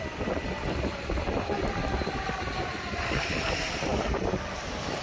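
Wind buffeting the microphone over steady city street traffic noise.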